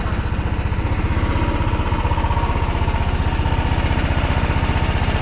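Predator 420 single-cylinder engine in a golf cart idling steadily through a small car muffler while still cold; the owner says it won't stay running. The sound cuts off suddenly near the end.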